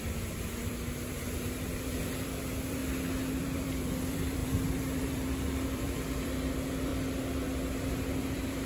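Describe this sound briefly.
Washworld Revv automatic car wash spraying water over a car from its overhead rotating arm.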